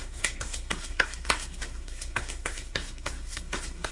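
Hands handling cards and cardboard game pieces on a tabletop: scattered light clicks and taps of card stock, irregular in timing.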